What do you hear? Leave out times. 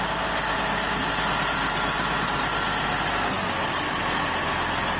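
Caterpillar 3406 six-cylinder turbo diesel of a 1981 International F4370 Transtar dump truck idling steadily, its tone shifting slightly a few times.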